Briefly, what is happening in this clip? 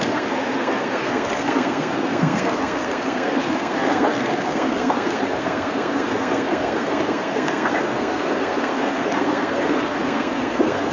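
River water running steadily.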